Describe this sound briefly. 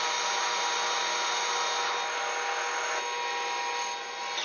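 A Precision Matthews metal lathe turns a lead-screw shaft with a carbide insert: a steady machine whine with the hiss of the cut.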